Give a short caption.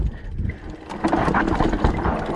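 Mountain bike riding over rock and dirt trail, heard from a camera mounted on its handlebars: a rushing noise full of knocks and rattles from the tyres and bike.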